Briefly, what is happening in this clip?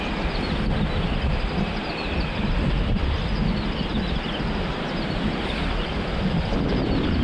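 Wind buffeting the microphone over the steady rush of a shallow, rocky river, swelling and easing in uneven gusts.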